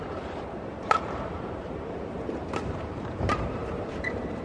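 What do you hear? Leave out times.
Badminton rackets striking a feather shuttlecock in a rally.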